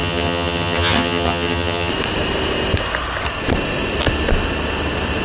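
Steady background hum and hiss of room noise, broken by a handful of short sharp clicks, the loudest about three and a half seconds in.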